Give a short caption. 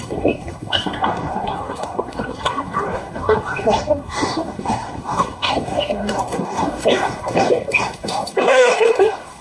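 Mixed farmyard poultry flock of chickens, ducks and guinea fowl calling and clucking over one another.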